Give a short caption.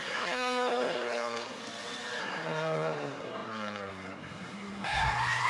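Mitsubishi Lancer Evolution's turbocharged four-cylinder engine revving up and down again and again while the car drifts, with tyres skidding and squealing.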